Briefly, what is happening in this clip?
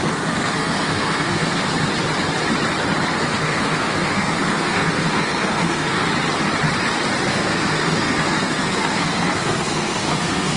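Water pouring steadily over the edge of a low stone weir, an even splashing rush.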